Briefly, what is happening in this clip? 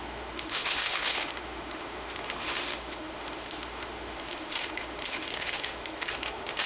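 Packaging crinkling and rustling in irregular bursts as it is handled, over a steady low hum.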